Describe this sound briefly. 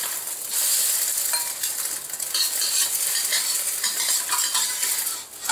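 Scrambled eggs sizzling in hot oil in a metal wok while a spatula stirs and scrapes them, with frequent sharp clicks of the spatula against the pan.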